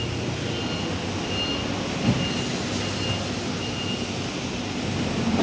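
Diesel truck engine idling steadily, with faint high beeps repeating about every 0.7 s and a single knock a little over two seconds in.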